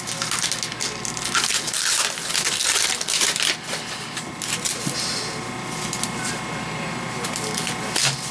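Baseball card pack wrapper crinkling and tearing, with cards rustling as they are pulled out and handled, busiest in the first three seconds or so. Then quieter rustling as the cards are slid and fanned through in hand, with one sharp click near the end.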